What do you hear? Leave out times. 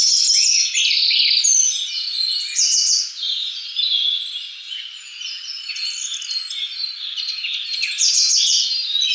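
A dense chorus of small birds chirping and trilling, many calls overlapping, swelling and fading in loudness in waves.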